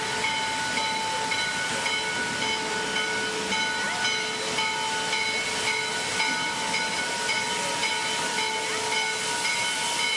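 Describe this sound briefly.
Steam locomotive 1309, a Baldwin-built 2-6-6-2 Mallet, hissing steam as it eases along, with a steady high whine underneath.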